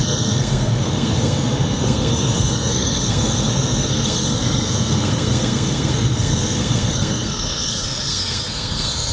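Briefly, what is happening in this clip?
F-7 fighter's turbojet engine running on the ground: a loud, high whine over a steady low rumble.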